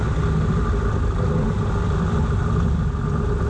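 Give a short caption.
Single-engine light taildragger on landing: heavy wind rush over the wing with the piston engine throttled back.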